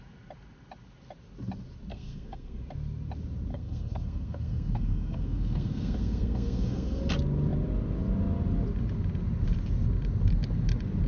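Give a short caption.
Car cabin sound while driving: steady engine and road rumble.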